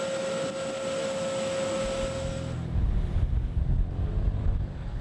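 Steady machinery hum with a high held whine beside a RHIB hanging from a ship's davit. About three seconds in it gives way to a loud, uneven low rumble of wind buffeting the microphone over a boat's engine as the RHIB runs away through the waves.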